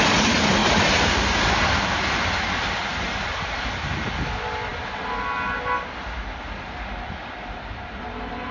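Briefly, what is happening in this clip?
EMD diesel locomotive's horn blaring as the train passes at speed.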